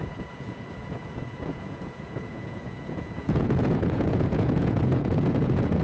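Steady vehicle and wind rumble with a faint high whine, jumping suddenly much louder about three and a half seconds in.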